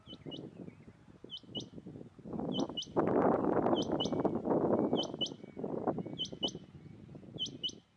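Male Rain Quail (black-breasted quail) calling: a pair of short, high squeaks, repeated about once a second, seven times. Under it is a loud low rushing noise that is loudest in the middle.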